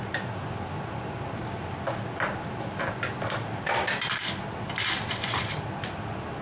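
Small metal kit parts and hardware clinking and clicking as they are handled, with a cluster of sharp clinks about three and a half seconds in and another just after five.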